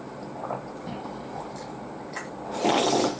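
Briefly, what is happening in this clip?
Slurping ramen soup straight from the bowl.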